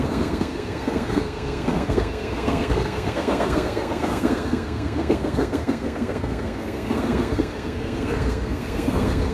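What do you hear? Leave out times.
Double-stack container freight train rolling past close by, its wheels clacking over the rail joints under a steady rumble.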